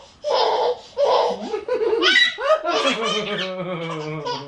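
Toddler laughing hard in repeated bursts while being played with.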